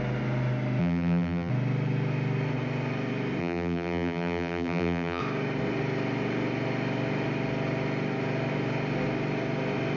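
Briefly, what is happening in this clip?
Classic Ford Mustang coupe's engine and dual exhaust running on a chassis dynamometer, with the rear wheels driving the rollers.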